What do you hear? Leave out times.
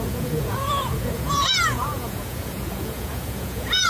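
Gulls calling in the distance.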